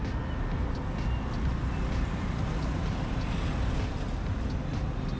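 Steady city street traffic noise, an even wash of passing vehicles with a strong low rumble.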